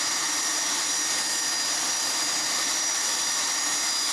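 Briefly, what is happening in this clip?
Steady jet whine from an idling regional jet: several held high tones over a continuous hiss and a low hum, unchanging.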